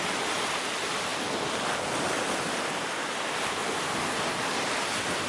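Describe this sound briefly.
Small sea waves washing up a sandy beach.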